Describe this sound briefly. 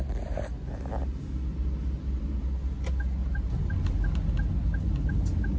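Steady low engine and road rumble heard inside a moving car's cabin.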